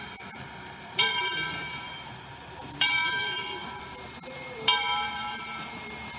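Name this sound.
locomotive bell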